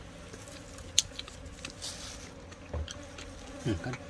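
Flies buzzing faintly around the food, with light ticks and crinkles from a plastic bag being handled and one sharp click about a second in.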